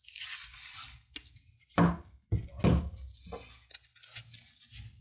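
An air rifle being turned over and laid down on a wooden bench: glove and handling rustle, with a sharp knock about two seconds in, a second knock shortly after and a few lighter taps of metal parts.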